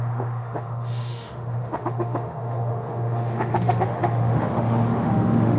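Chickens, an Easter Egger rooster and a hen, clucking over a steady low hum, with a few short sharp clicks about four seconds in.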